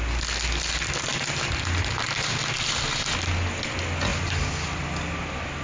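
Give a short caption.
Crinkling and crackling with many sharp clicks over a low steady hum.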